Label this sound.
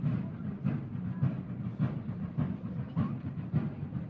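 drum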